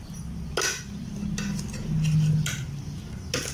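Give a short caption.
A metal fork clicking and tapping on a plate a handful of times while someone eats.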